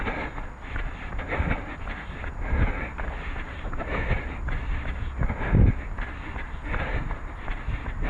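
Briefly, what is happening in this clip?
A runner's footfalls in a steady rhythm, picked up by a head-mounted camera, over a low rumble on the microphone.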